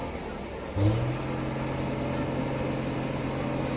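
Diesel engine of a Hino 500 concrete mixer truck running; its note dips at the start, then about a second in it revs up briefly and settles back to a steady run.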